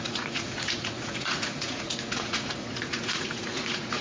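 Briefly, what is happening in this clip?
A sheet of paper being folded and creased by hand: irregular light crinkles and small taps.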